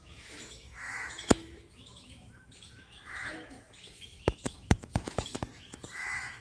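Crows cawing, three short caws about two to three seconds apart. A sharp click comes about one and a half seconds in, and a quick run of clicks follows at about four and a half to five and a half seconds.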